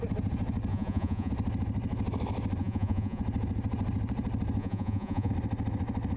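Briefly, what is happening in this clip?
Yamaha Grizzly 700 ATV's single-cylinder four-stroke engine idling steadily, an even low pulsing at a constant level.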